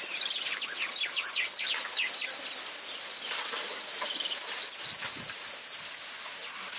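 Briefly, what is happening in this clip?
An insect chirping continuously in a fast, even, high-pitched pulse, like a cricket, with scattered bird calls behind it.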